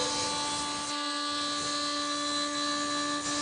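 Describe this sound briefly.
CNC router spindle running with a quarter-inch straight bit, routing the outer profile of a wooden part. It makes a steady whine with several high tones over a hiss of cutting noise.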